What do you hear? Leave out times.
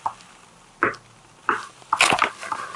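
Plastic toys being handled: scattered, irregular clicks and knocks with brief rustling.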